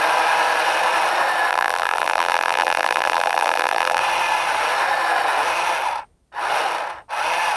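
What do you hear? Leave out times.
The drive motors and gears of a small tank-tracked FPV rover running as it drives, a steady mechanical whir and grind picked up by its onboard camera.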